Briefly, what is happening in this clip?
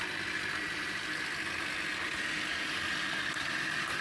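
H0-scale model trams running on a layout's track: small electric motors whirring and metal wheels rolling on the rails, with an odd click as a wheel passes a rail joint or point.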